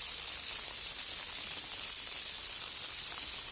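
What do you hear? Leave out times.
Steady rush of running water, an even high hiss that does not change.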